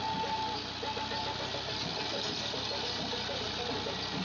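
Ghazi 480 tractor's three-cylinder diesel engine running steadily under load while the tractor pulls a rotavator through the soil, with a constant irregular rattling.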